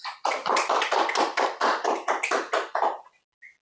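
Hand clapping as a talk ends: a short run of separate claps, about six a second, lasting about three seconds and then stopping.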